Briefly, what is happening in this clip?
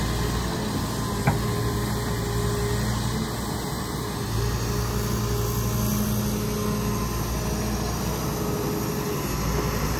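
Excavator's diesel engine running steadily with a low hum.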